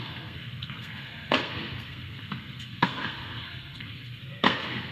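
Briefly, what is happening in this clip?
Tennis balls being hit with racquets and bouncing on an indoor hard court.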